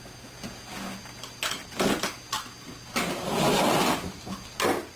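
Packing tape on a cardboard box being cut open: a few short scrapes and knocks, then one long rasping slice a little over three seconds in, and a sharp knock on the cardboard near the end.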